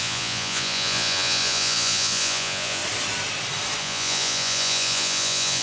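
Low, steady scraping and rubbing of firm homemade soap as a gloved hand works a cut round piece loose from the surrounding block, over a constant hiss.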